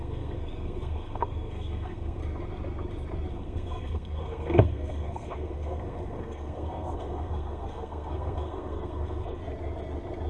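Steady low rumble aboard a small center-console fishing boat, with a sharp knock about four seconds in and a quick cluster of knocks near the end.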